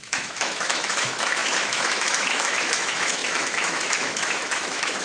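Audience applauding, a dense clatter of many hands clapping that starts a moment in and eases off near the end.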